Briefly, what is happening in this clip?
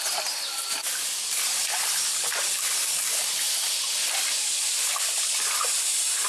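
A long-handled hoe hacks and tears through bamboo, grass and ferns, with repeated sharp chops and crackling, rustling leaves.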